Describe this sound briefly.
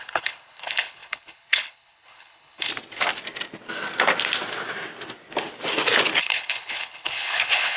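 Felt-tip permanent marker scratching across paper in short irregular strokes as the outline is inked, with rustling of the sheet and a few sharp clicks.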